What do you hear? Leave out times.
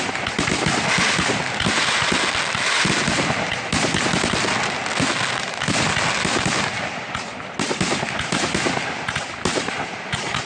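Aerial fireworks finale barrage: many shells bursting in rapid succession, the bangs overlapping with no let-up.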